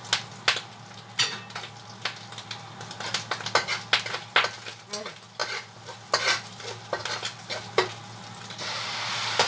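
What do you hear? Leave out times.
Quick, irregular clinks of a metal utensil against a bowl as ingredients are stirred.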